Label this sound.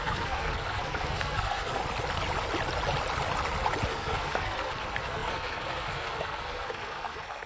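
running water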